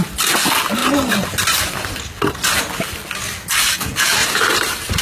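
Construction work: irregular scraping and clattering noises, about one burst a second, with faint voices in the background.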